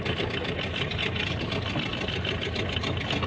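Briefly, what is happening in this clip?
Fishing boat's engine idling steadily.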